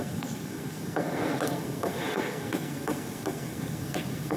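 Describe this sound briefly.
Pileated woodpecker pecking into a tree branch.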